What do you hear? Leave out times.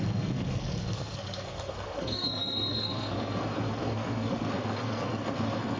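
Steady low hum of a large sports hall.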